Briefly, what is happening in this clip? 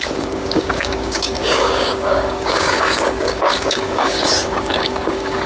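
Close-up eating sounds: wet chewing, mouth smacks and biting into cooked chicken leg pieces, with fingers scooping rice, as many small clicks over a steady low hum.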